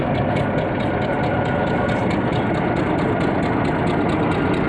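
Diesel train engine running steadily and loudly, with a fast, even rhythmic clatter over its drone.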